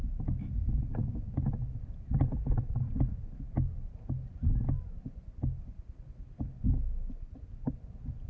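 A small tuna (shibi) thrashing on a plastic kayak, its tail and body beating the hull in a fast, irregular run of thumps and knocks. The blows thin out and weaken toward the end.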